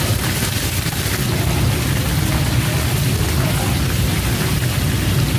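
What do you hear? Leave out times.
Lobster pieces deep-frying in a wok of hot oil, sizzling steadily, over the steady low rumble of a gas wok range.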